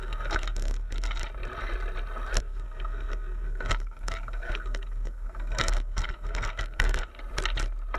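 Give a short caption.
Wind buffeting a moving action camera, with rattling knocks from the camera mount as it jolts over a bumpy dirt trail.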